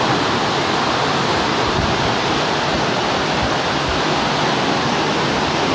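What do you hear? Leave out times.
Waterfall pouring into a pool: a steady rush of falling water.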